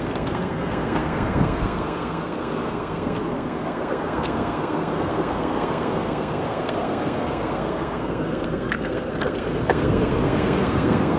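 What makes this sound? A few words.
ocean waves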